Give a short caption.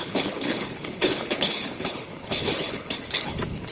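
A herd of goats eating pellet feed from a metal fence-line feeder trough, making irregular crunching and clattering.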